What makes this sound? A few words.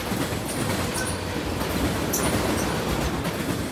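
freight train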